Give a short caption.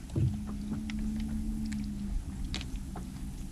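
Light clicks and taps from handling a freshly caught black crappie aboard an aluminum boat.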